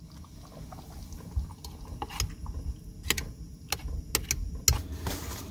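Someone moving about and handling things: scattered sharp clicks and knocks over a low rumble, with a short rustle near the end.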